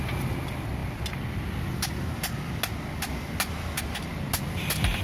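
Hand hammer striking a hot steel billhook blade on a steel anvil: sharp metallic strikes at an irregular pace of about two or three a second, over a steady low rumble.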